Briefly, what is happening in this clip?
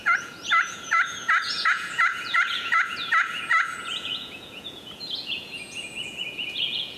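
Wild turkey yelping.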